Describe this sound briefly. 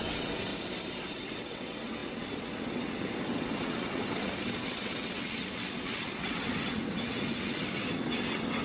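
Freightliner Class 66 diesel locomotive hauling a container freight train past, the wagons' wheels squealing in several steady high-pitched tones over a loud rumble of the passing wagons. Before the train arrives, a ticking speeds up and ends in a short rising whine.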